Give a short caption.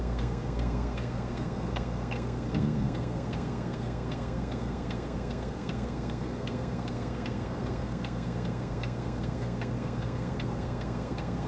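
Steady, evenly spaced ticking like a clock over a constant low hum.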